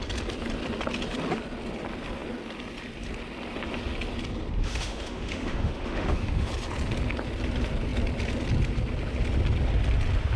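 Mountain bike rolling down a loose dirt trail: tyres crackling over dirt and gravel, with frequent small clicks and rattles from the bike. A heavier low rumble builds from about eight seconds in to near the end.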